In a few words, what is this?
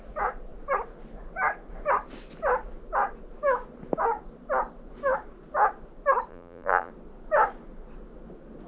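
dog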